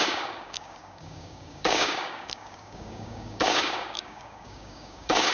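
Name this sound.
revolver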